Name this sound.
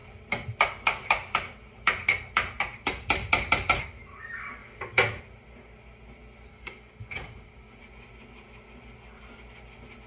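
cooking pot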